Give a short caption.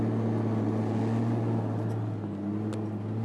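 Forestry skidder's diesel engine running hard under load while dragging a heavy disc harrow.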